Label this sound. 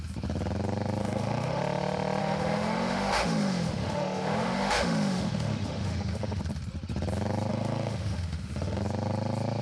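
motorcycle exhaust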